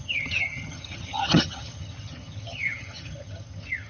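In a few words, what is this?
bird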